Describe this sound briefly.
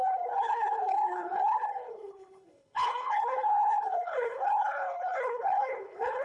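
Two dogs howling together, long wavering howls that overlap, in about five bouts with short breaks between them, set off by a talking caller ID announcing a call.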